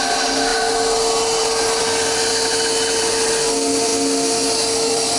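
Bandsaw running steadily with dust extraction drawing through a hose at the jig, its blade cutting the curved arch into the end of a wooden fence picket. A steady hum with a constant tone over a broad hiss.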